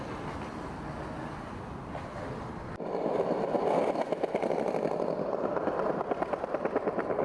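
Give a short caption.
Three sounds, split by abrupt cuts. First, outdoor street ambience with a few sharp clicks.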